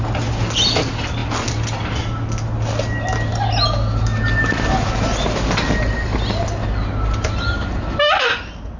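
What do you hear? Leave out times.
Sulphur-crested cockatoo wings flapping as the bird comes down onto a wooden railing, with scattered light knocks and rustles.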